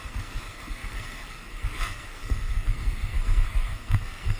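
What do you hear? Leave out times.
Snowboard sliding and scraping over wet, slushy snow, a steady hiss with low wind rumble on the camera's microphone and a few small knocks.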